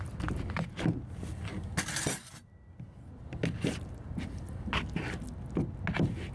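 Metal spoon and fork mixing raw chicken pieces with cornstarch on a paper plate: scattered light clicks and taps of the utensils against the plate and each other, with a short scrape about two seconds in.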